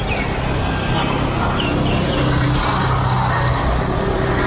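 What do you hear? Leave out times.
Steady road traffic rumble.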